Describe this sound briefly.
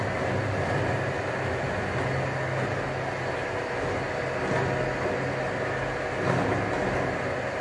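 CNC rack cutting machine running, its cutter milling teeth into a metal rack bar: a steady low machine hum with scattered sharp clicks and clatters of metal chips.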